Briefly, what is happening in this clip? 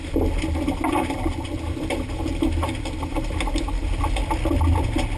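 Boat at sea with an engine running under a steady rumble of wind and water, and a few sharp knocks.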